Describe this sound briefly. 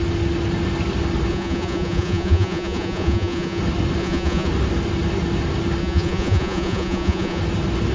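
Dishwasher running: a steady low rush of water with a constant motor hum.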